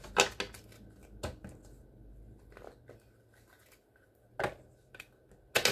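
Tarot cards being handled: a few separate sharp snaps and taps, then a short dense rustle of shuffling near the end.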